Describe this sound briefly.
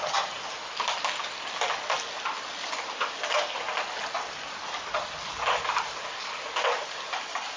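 Rain during a night thunderstorm.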